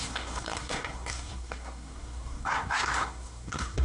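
Plastic Lego bricks being handled and pressed together: a series of small clicks and scrapes, a short rustling scrape about two and a half seconds in, and a sharp snap as a piece is pushed onto the chassis near the end.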